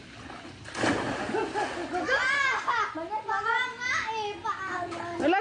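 A splash of pool water about half a second in, followed by children's high-pitched voices calling out.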